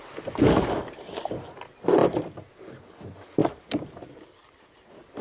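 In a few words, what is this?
kayak handling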